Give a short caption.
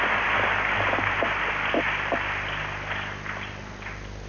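Table tennis rally.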